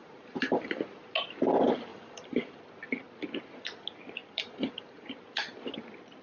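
People chewing and crunching bites of a chocolate-and-peanut candy bar, with scattered small crisp crunches and mouth clicks.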